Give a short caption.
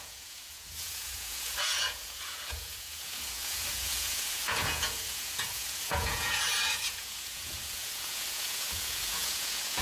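Sliced potatoes and onions sizzling on the steel cooktop of a 30-inch Blackstone griddle, a steady frying hiss.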